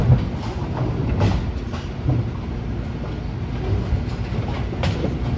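Brunswick A-2 pinsetter running through its cycle after the first ball: a steady mechanical rumble with a few scattered clicks and clanks as it lifts the standing pin off the deck. The machine runs very quietly.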